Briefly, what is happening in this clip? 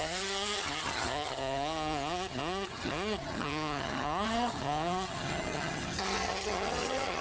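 Several motocross bikes racing, their engines revving up and falling back in pitch as riders open and close the throttle and shift gears, with more than one engine heard at once.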